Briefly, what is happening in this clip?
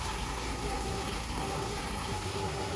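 Liberty 12 water-cooled V12 aircraft engine, installed as a boat engine, idling steadily.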